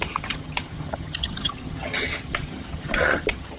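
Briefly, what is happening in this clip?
A person chewing a mouthful of cooked rice close to the microphone: faint, irregular wet clicks of the mouth and teeth throughout.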